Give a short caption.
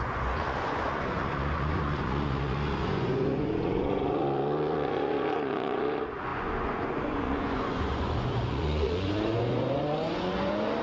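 Several performance cars accelerating hard one after another, their engines revving up through the gears in repeated rising sweeps.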